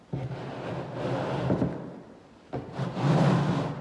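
Square painted canvas panels sliding and scraping across a table top as they are rearranged, in two long slides: one starting about a third of a second in, the other starting shortly before the end.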